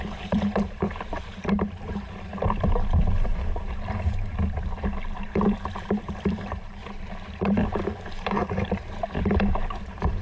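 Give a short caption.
Paddling a folding kayak: paddle strokes dipping and splashing in the water.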